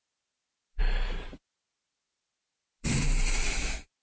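A person breathing out twice near the microphone: a short breath about a second in, then a longer sigh near the end, with dead silence before, between and after.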